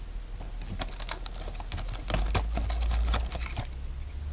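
Hands handling a clear plastic GoPro BacPac backdoor and its cardboard box: a scattered run of small clicks and taps of plastic and card, from about a second in until near the end.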